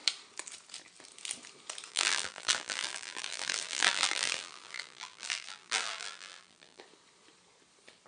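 Printed foil wrapper being peeled off a large Kinder Maxi chocolate egg, crinkling and crackling in irregular bursts that die away to a few faint rustles near the end.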